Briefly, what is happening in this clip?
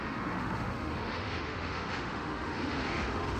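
Twin-engine jet airliners landing: a steady loud rush of jet engine noise as each one touches down.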